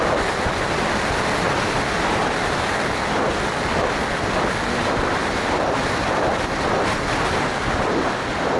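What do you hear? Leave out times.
Wind rushing over the onboard camera microphone of an FPV model aircraft in flight, with a faint steady motor-and-propeller hum underneath.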